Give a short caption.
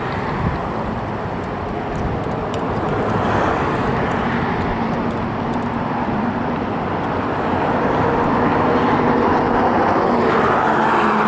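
Jet airliner's engines passing.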